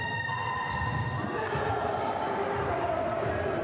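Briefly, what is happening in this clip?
Basketball being dribbled and bouncing on a gym floor during a girls' game, with players and spectators shouting and calling out in a large indoor hall.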